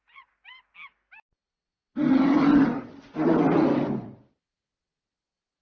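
A few short high chirps from squirrel monkeys, then two low roars from a polar bear, about a second each with a short gap between.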